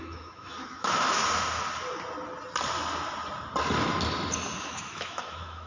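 Badminton rackets striking a shuttlecock in a rally, three sharp loud hits spaced a second or more apart, each ringing on in the hall's echo, followed by a few lighter taps.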